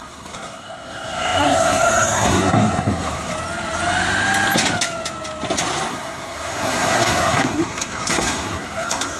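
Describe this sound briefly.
Automated side-loader garbage truck working its hydraulic arm: the engine and hydraulic pump whine up and down with each lift and dump, mixed with knocks and clatter of the cart and green waste dropping into the hopper.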